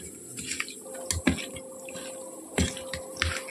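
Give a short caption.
A hand mixing small mourola fish (mola carplets) with salt and turmeric in a steel bowl: irregular wet squishing, with sharp clicks as the fish knock against the steel.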